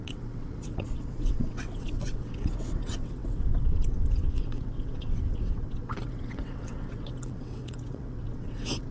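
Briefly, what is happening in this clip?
A person chewing a mouthful of spaghetti close to the microphone, with irregular small mouth clicks, over a steady low hum.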